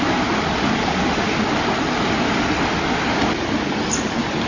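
Steady rushing of river water flowing over rocks, with a few faint ticks and a brief high chirp about four seconds in.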